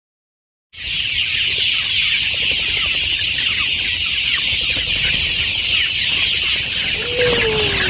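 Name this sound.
chickens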